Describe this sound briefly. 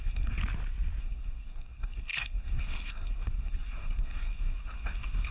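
Handling noise on a GoPro strapped to a walking dog's back: a steady low rumble as her movement jostles the camera.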